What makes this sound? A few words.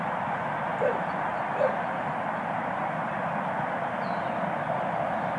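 dog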